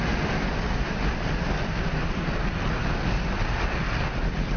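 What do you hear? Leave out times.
Loud, steady airflow buffeting the microphone of a camera riding on a gliding RC sailplane, with a heavy low rumble.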